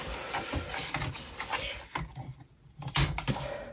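Sliding-blade paper trimmer in use on laminated plastic: faint scraping and light plastic clicks, then one sharp click about three seconds in.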